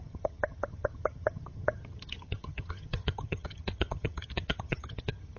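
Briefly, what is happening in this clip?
ASMR mouth sounds close into a foam-covered microphone.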